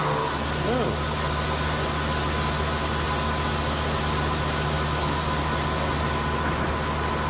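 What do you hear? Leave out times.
FANUC Robodrill CNC machining centre running: a loud, steady mechanical hum under an even hiss.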